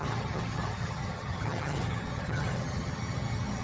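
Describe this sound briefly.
Komatsu hydraulic crawler excavator's diesel engine running steadily, with repeated sharp clanks and knocks as the machine swings and works.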